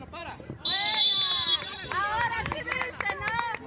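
A referee's whistle blows one steady, high blast of almost a second, about a second in; it is the loudest sound. Voices of players and spectators call out around and after it.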